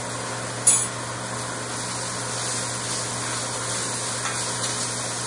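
Bell peppers sizzling steadily in oil and butter in an enamelled cast-iron pan. A sharp clink comes about half a second in, and a lighter knock near the end.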